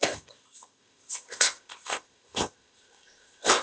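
Tarot cards being handled: about six short, soft swishes and taps as cards are drawn from the deck and one is laid down on the cloth-covered table.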